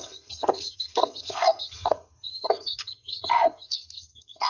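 Newly hatched chicks peeping continuously in short, high chirps, with a broody hen giving short, harsh clucks every second or so.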